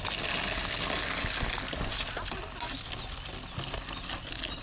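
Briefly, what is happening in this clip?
Palm sap pouring in a thin stream from a plastic pot into a plastic bottle: a steady splashing trickle that grows gradually fainter.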